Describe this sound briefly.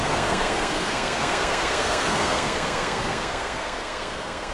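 Gentle sea waves washing onto a sandy beach.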